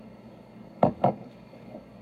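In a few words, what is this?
water bottle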